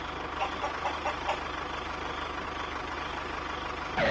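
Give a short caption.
Tractor engine running steadily.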